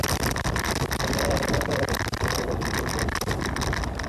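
Scooter riding at speed: steady wind rush over the microphone mixed with road and motor noise.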